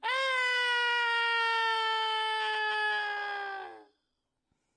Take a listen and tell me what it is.
Sound effects > Human sounds and actions
puppet falling
falling, scream